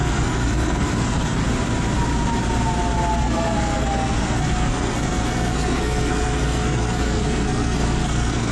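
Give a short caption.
Korail 351000-series IGBT-inverter electric train heard from inside the car, slowing for a station: the motor and inverter whine falls in pitch in repeated steps over a steady low rumble of wheels on track.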